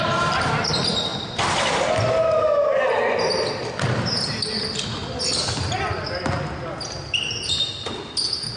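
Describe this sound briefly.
Basketball game in a gymnasium: the ball bouncing on the wooden court in repeated sharp thuds, with players' indistinct voices calling out, echoing in the large hall.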